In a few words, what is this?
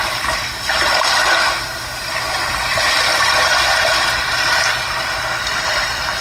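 water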